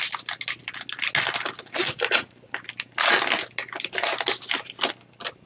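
Foil wrapper of an Upper Deck hockey card pack being torn open and crinkled by hand. The crackling comes in two spells, the first in the opening couple of seconds and the second from about three seconds in, with small ticks of handling between.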